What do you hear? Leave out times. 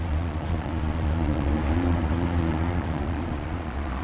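Honey bees buzzing among weeping cherry blossoms.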